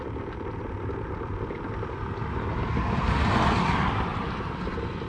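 A car passes on the road: its engine and tyre noise swells to a peak a little past halfway, then fades. Underneath is a steady low rumble.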